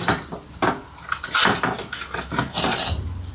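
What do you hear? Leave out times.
Metal clicks, taps and scrapes of a hand tool working the muffler screws on a Homelite hedge trimmer engine.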